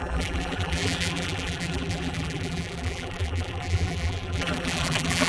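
Water rushing along the hull of a Young 43 keelboat under way, with a steady low engine hum underneath. The noise shifts abruptly near the end.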